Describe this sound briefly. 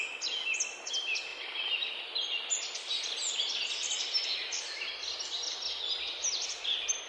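Many small birds singing at once: a dense, continuous chorus of high chirps and quick trills, overlapping without pause.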